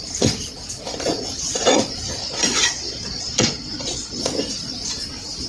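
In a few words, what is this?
digging bar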